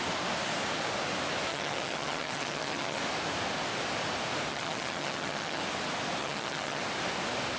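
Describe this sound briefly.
Steady rush of flowing water, an even hiss that holds without a break.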